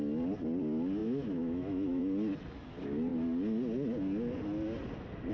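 Dirt bike engine running under throttle, its pitch rising and falling as the rider works the throttle, with a brief drop-off a little before halfway before it pulls again.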